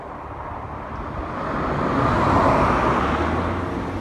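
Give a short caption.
Cars passing at speed on a main road.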